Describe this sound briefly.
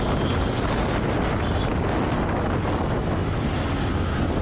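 Motorcycle riding through city traffic: a steady rush of wind and engine noise.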